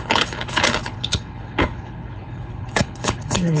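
A tarot deck being shuffled by hand: irregular clicks and slaps of cards dropping onto the pack, with two louder snaps, one just after the start and one a little before the halfway point, and a quicker run of clicks near the end.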